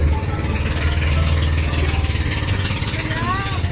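Motorboat engine running at a steady low drone, with a haze of wind and water hiss over it.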